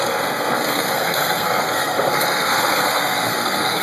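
A 48-foot Tayana sailboat motoring slowly under its inboard engine: a steady rush and gurgle of water with engine noise beneath it.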